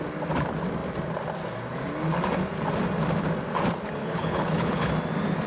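Toyota Land Cruiser driving over a gravel and black-sand track, heard from inside the cab: a steady engine drone with tyre and road noise, broken by a few short knocks and rattles from bumps.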